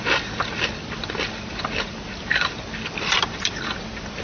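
Close-up chewing of a crunchy tortilla chip: irregular crunches, the loudest a little over three seconds in.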